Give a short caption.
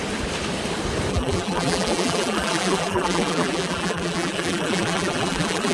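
Small sea waves breaking and washing up a sandy beach and around low rocks.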